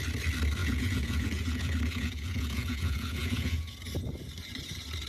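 A coconut being scraped against the spinning head of a crank-turned coconut grater, under a loud, steady low rumble.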